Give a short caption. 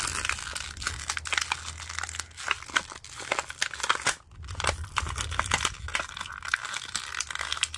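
A toy's clear plastic blister pack being torn and peeled open by hand, the thin plastic crinkling and crackling.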